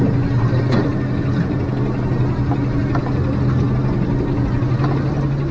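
Boat's outboard motor running steadily, a low even hum, with a single sharp click about a second in.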